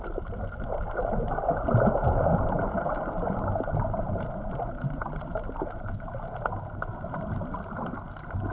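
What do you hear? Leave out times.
Muffled water sloshing and gurgling around a submerged or half-submerged action camera. The noise swells and fades unevenly, with no steady tones.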